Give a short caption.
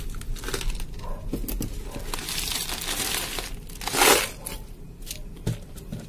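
Orchid substrate of small pine-bark pieces and fine gravel being poured from a plastic tub into a plastic pot: a dense crackling patter of grains landing.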